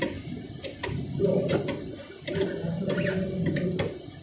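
Ratchet wrench clicking in short, uneven runs as a fitting on a forklift's steering column is turned, with light metallic knocks of the tool against the fittings.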